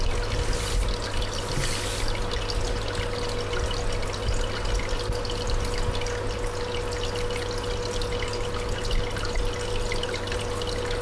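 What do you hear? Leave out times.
Aquarium water trickling and pouring, most likely a filter outflow, over a steady low hum.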